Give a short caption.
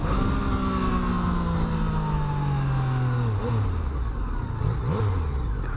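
Yamaha FZ-09's 847 cc inline three-cylinder engine on its stock exhaust, heard from the rider's seat while riding.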